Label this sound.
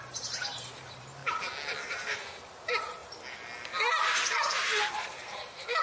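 goose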